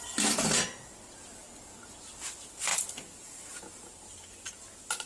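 Handling noises at a small metal drum smoker as the foil-wrapped beef goes in and the lid goes back on: a double clatter about half a second in, then two sharp single clicks later on.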